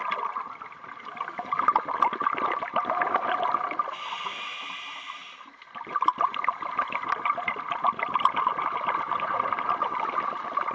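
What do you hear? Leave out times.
Underwater sound from a scuba diver's camera: a steady crackling water noise.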